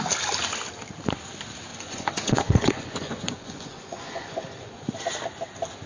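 A landing net holding a freshly caught fish knocking against a brick bank as it is hauled out of the water. There is one sharp knock, then a quick cluster of loud knocks and clatters a second later, then one more.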